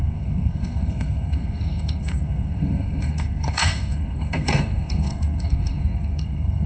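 Two sharp plastic clicks, about a second apart, as a travel plug adaptor and the charger plugged into it are gripped and shifted by hand, over a steady low hum.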